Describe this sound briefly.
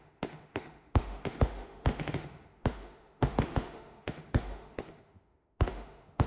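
Aerial fireworks launching and bursting in quick succession.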